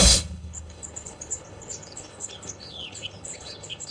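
A drum kit's last hit and cymbal ring die away in the first half-second, then small birds chirp and twitter faintly in many short, high chirps.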